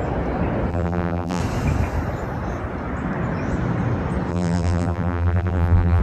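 Steady low rumbling background noise with a faint hiss that comes up briefly about one and a half seconds in and again near five seconds.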